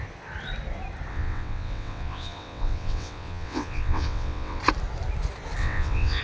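Birds chirping over a fluctuating low rumble, with two sharp clicks about three and a half and four and a half seconds in.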